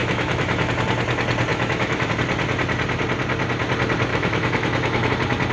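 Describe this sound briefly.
Motorboat engine running steadily under way, a fast even chugging over a low hum.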